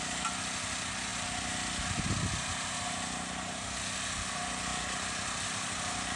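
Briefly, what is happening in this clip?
Small gasoline engine running steadily at a constant speed.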